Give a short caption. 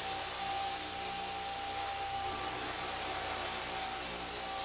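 Heli-Max Axe CP collective-pitch RC helicopter hovering: a steady high-pitched electric motor and gear whine with the rotor's hum, its pitch wavering slightly as the throttle is held.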